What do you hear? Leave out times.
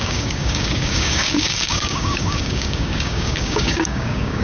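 Outdoor ambience.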